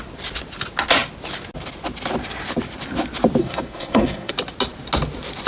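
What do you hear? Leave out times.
Plastic parts of a Mini R53 door lock actuator clicking and knocking as the housing is handled and fitted back together by hand: scattered small clicks.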